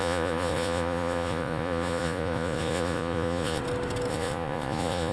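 Dark ambient drone: a steady hum with a few overtones under a layer of noisy hiss and crackle.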